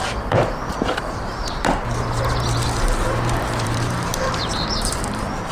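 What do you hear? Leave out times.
Handling of skewered raw chickens with a couple of sharp clicks of the metal skewers early on.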